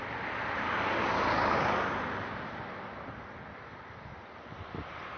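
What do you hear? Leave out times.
Cars passing one after another on a two-lane road, each a swell of tyre and engine noise that rises and fades, five passes in all.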